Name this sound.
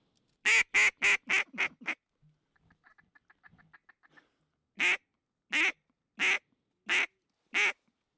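duck call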